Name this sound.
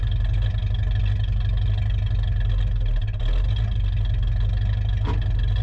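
car engine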